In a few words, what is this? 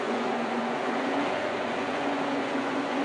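jet ski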